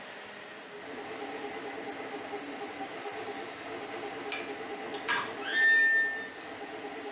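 A click, a sharp tick and then a short ringing squeak as the spring-loaded arm of a magnifier lamp is moved, over a steady background noise.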